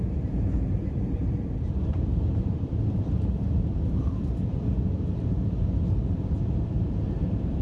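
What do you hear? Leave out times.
Steady cabin noise of an Airbus A320 on its descent to land, heard from inside the cabin: the deep, even rumble of the engines and the airflow over the fuselage, with a faint thin whine.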